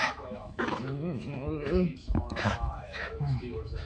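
Small dog vocalising while it play-fights with a person's hands: a sharp yap just after the start and another a little after two seconds, with wavering whines and growly sounds between them.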